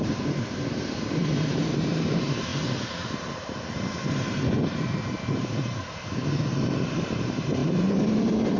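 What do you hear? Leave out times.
Bangkok Airways twin-engine jet airliner taxiing, its turbofan engines running at low taxi power.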